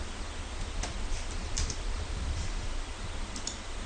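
A handful of faint, scattered clicks from a computer keyboard and mouse over a steady low hum, the clearest a little under two seconds in.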